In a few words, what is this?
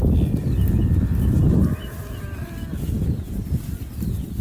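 cow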